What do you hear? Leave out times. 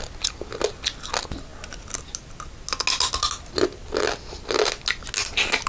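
A person chewing and smacking their lips while eating rice and curry by hand.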